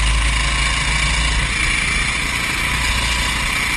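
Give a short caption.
Modified 24 hp, 196cc GX200-type single-cylinder four-stroke kart engine running hard through the corners of a lap.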